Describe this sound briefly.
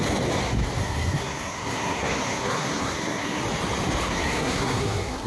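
Small sea waves breaking and washing up the sand at the water's edge, rising and falling with each wave, with wind buffeting the microphone.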